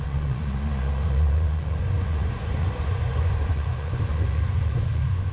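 Princess S65 motor yacht running at high speed: a steady low rumble of its twin diesel engines and the hull pushing through the water. Near the end a short rising whoosh cuts in.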